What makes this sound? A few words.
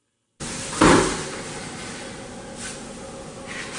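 knock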